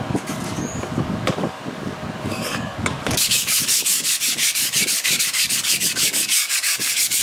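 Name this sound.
sandpaper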